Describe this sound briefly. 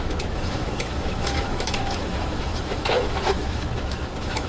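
Scattered small clicks and ticks of hands working thin wires into a screw terminal strip, over a steady low hum.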